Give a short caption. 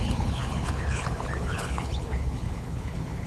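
2011 Harley-Davidson Street Bob's Twin Cam 96 V-twin idling through a Lowbrow 2-into-1 exhaust, a steady low pulsing.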